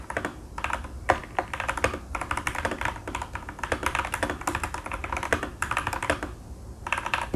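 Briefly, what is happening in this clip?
Typing on an FL Esports FL980 mechanical keyboard with hand-lubed Gateron Pro Yellow linear switches (Krytox 205 and 105) and Cherry-profile doubleshot PBT keycaps.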